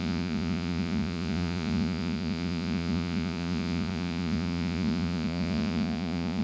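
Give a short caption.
Small multirotor drone's electric motors and propellers whirring steadily, heard up close from its onboard camera.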